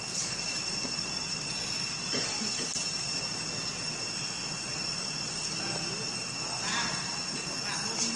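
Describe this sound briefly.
Steady, high-pitched chorus of insects buzzing over outdoor background noise.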